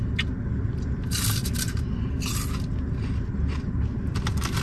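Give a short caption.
Pork rinds crunched and chewed in the mouth, several short crunches, with the plastic snack bag crinkling as a hand reaches in for more.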